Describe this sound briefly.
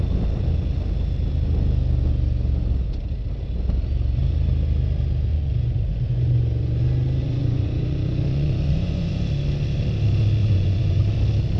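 Motorcycle engine running under way with wind rush, recorded on a helmet camera.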